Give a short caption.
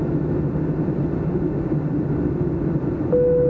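Steady cabin drone of a Boeing 757-200 in flight, its Rolls-Royce RB211 engines and airflow heard from a window seat.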